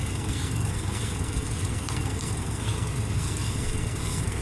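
Hands mixing flour and water into crumbly dough in a steel bowl, a few brief soft rustles and taps, over a steady low motor-like hum.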